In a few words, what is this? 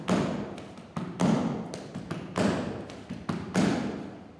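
thud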